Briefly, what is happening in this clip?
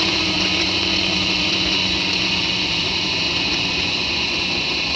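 Motorcycle engine running on the road.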